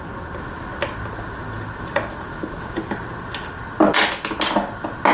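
Light metallic clicks of Torx screws being worked out of a string trimmer's plastic and metal housing. About four seconds in and again near the end, small steel screws and a screwdriver clatter onto a wooden workbench.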